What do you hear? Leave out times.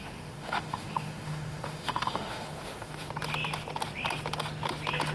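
Light scattered clicks and taps of a screwdriver and plastic parts as a two-stroke weed trimmer's engine shroud is screwed back together.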